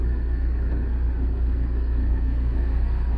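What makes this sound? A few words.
car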